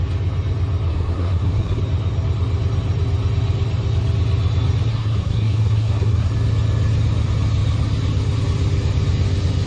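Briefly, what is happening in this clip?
Diesel locomotives rumbling steadily and getting a little louder.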